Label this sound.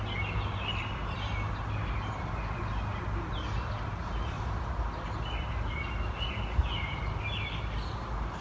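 bird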